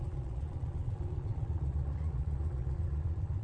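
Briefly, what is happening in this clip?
Indian Challenger's V-twin engine idling steadily, with a deep, even pulse.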